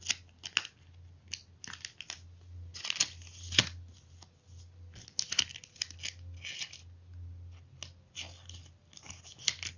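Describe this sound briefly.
Football trading cards being slid into the clear plastic pocket pages of a collector's binder: irregular rustling and crinkling of the plastic sleeves, with sharp little snaps as cards and pages are handled. A faint steady hum lies underneath.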